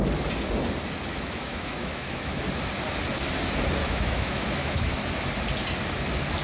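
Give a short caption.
Steady rain falling with drops pattering close by, during a thunderstorm.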